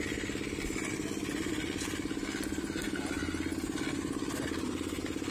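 A small engine running steadily at idle, with a fast, even throb.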